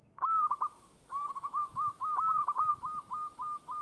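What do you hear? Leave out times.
A small-voiced local zebra dove (perkutut) cooing.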